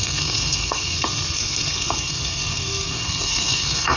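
Chopped onions sizzling in melted butter in a non-stick wok, a steady frying hiss. A wooden spatula knocks and scrapes against the pan a few times as the onions are stirred, loudest about four seconds in.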